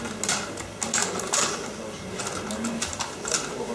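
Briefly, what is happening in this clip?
Light plastic clicks and taps from a Lego Technic 8292 truck model being handled and set down on a wooden floor.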